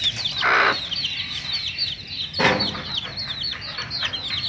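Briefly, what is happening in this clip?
A brood of young chicks peeping constantly in quick, high cheeps.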